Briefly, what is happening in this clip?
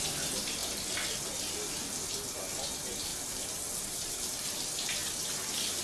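Steady hiss of water running from a tap.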